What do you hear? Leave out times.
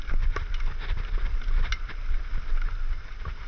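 Mountain bike riding over a dirt trail: a steady low rumble with wind on the microphone, and frequent sharp clicks and rattles from the bike jolting over bumps.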